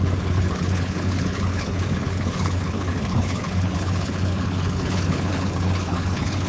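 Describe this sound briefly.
Kubota tracked rice combine harvester running steadily while cutting and threshing: a constant low engine note under a broad mechanical rush from the working machinery.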